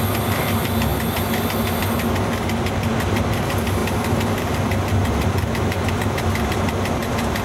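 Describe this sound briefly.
Cab noise of an FS E.656 electric locomotive running at speed: a steady mechanical drone with a low hum, over the rolling of the wheels on the rails.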